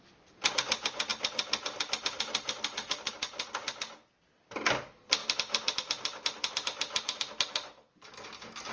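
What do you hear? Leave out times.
Manual portable typewriter (a Monpti) being typed on in quick bursts of sharp key and typebar strikes, with pauses between words and lines.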